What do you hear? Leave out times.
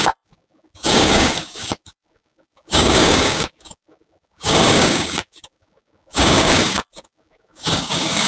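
Kinetic sand being sliced.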